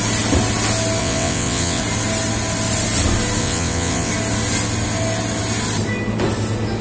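Steady whir of a commercial convection oven's fan running, with a constant low electrical hum underneath.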